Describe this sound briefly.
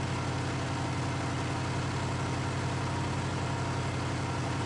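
Original 1971 Pontiac Bonneville's 455 V8, with a two-barrel carburettor, points ignition and single exhaust, idling steadily as it warms up after a cold start. The idle sits a little high.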